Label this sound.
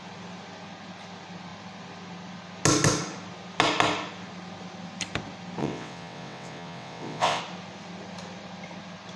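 spoon on pot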